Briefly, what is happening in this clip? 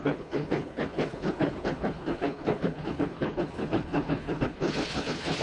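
Steam locomotive working hard under load, its exhaust beats quickening until they blend into a steady rumble.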